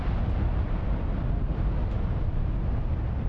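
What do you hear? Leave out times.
Steady, loud roar of Niagara Falls' water crashing into the gorge, mixed with wind buffeting the microphone.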